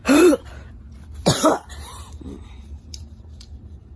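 A puppeteer's voice laughing in short bursts, a couple of loud syllables in the first two seconds and a fainter one after, then only a low steady hum.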